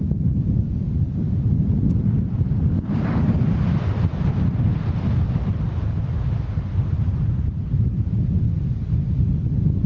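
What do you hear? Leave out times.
Surf breaking on a sandy beach.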